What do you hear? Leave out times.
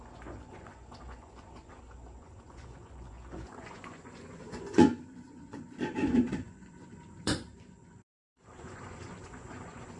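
Chicken and vegetable stew simmering in a pan, a steady bubbling hiss.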